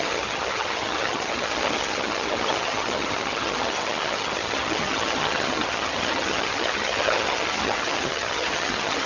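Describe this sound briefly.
Shallow, fast brook rushing over rocks in a steady rush of white water.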